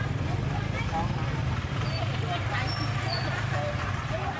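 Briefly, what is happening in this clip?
Busy market street ambience: people talking among themselves, with motorbike engines running and a steady low hum throughout.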